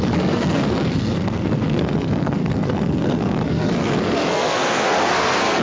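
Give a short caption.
Freefall wind rushing over the camera microphone, a steady roar.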